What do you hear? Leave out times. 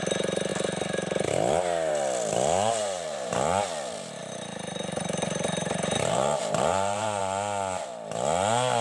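Large STIHL chainsaw running under load as it rips lengthwise through a coconut log.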